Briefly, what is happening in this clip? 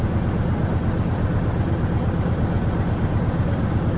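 A vehicle engine idling: a steady, unchanging low rumble with an even pulsing.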